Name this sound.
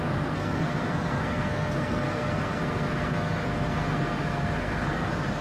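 machinery hum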